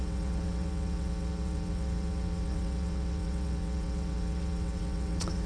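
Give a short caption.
Steady electrical mains hum on the sound system.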